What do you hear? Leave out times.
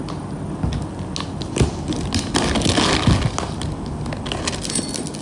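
Plastic bag of muesli crinkling as it is handled, and a spoon scooping dry muesli into a glass mug: irregular rustles and clicks, busiest in two spells.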